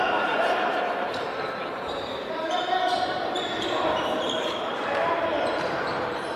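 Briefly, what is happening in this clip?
Players' shouts and calls echoing in a large sports hall during an indoor futsal game, with the thuds of the ball being kicked.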